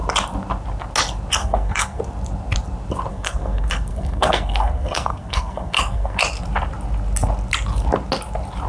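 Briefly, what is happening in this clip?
Close-miked mouth sounds of a person eating egusi soup with fufu and meat by hand.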